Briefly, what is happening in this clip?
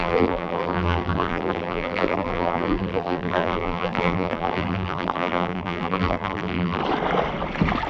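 Choppy sea water sloshing and splashing right against a waterproof camera at the surface, an uneven run of small splashes and lapping.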